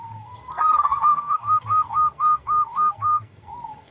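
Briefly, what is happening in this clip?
Zebra dove (perkutut) singing.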